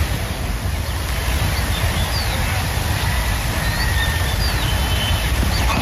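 Open-air ambience: a steady low rumble with a few faint, short bird chirps scattered through the second half.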